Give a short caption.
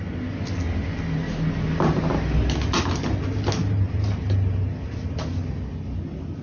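Clear packing tape being pulled from its roll and cut with scissors.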